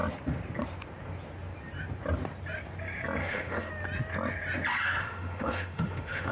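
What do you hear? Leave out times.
A Berkshire boar grunting in short, repeated grunts.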